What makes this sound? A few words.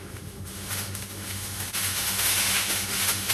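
plastic wrap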